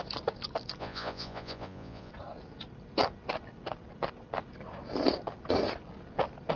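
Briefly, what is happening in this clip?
Chewing and slurping of enoki mushrooms in spicy chilli sauce: many quick wet mouth clicks and smacks, with several louder bursts spread through.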